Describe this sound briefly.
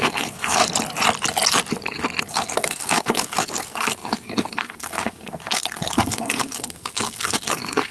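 Crunching bites and chewing of a large Lotteria Jipai Taiwanese-style fried chicken cutlet, its crisp breading crackling close to the microphone.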